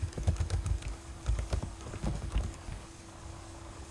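Typing on a computer keyboard: a quick run of key clicks over the first three seconds, thinning out near the end, with a faint steady hum underneath.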